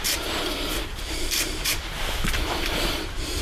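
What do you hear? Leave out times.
Hand wire brush scrubbing old threadlock off the threads of a brake caliper mounting bolt.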